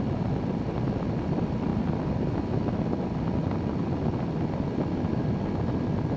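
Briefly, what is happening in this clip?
Weight-shift microlight trike in cruising flight: a steady rush of wind on the wing-mounted camera mixed with the drone of the pusher engine and propeller, with a few faint steady tones, unchanging throughout.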